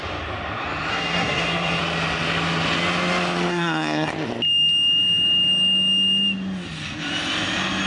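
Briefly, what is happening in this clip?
Rally cars, among them a Mitsubishi Lancer Evolution, driven flat out on a gravel stage: engines revving up and dropping back through gear changes, with gravel spraying from the tyres. The sound comes in several short passes cut one after another, and two of them carry a high steady whine.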